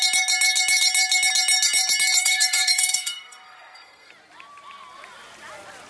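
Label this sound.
cowbell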